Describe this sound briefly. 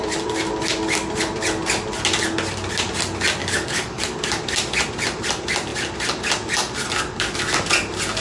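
A deck of tarot cards being shuffled from hand to hand.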